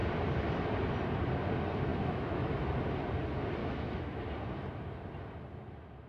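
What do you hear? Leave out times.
Container freight train rolling across a high rail viaduct.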